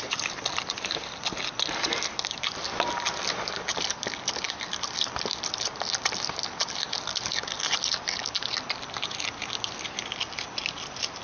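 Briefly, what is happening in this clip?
Virginia opossum chewing food with its mouth open, close up: a fast, continuous run of wet clicks and smacks.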